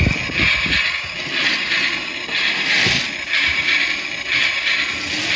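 Toy train locomotive's small motor and gears whirring as it runs, with a few low thumps in the first second and another about three seconds in.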